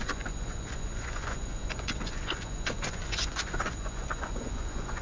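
Scattered light clicks and taps, about half a dozen, as parts are handled on the sheet-metal back of a flat-screen TV.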